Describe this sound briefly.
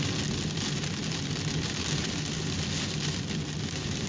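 Rain falling steadily on a car's roof and windshield, heard inside the cabin, over the low drone of the car driving on a wet road.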